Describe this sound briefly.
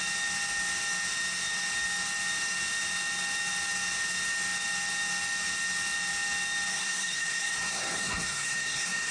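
Electric mixer motor running steadily with an even whine, beating the eggs for a sponge cake batter. A few short knocks come from round metal cake pans being handled.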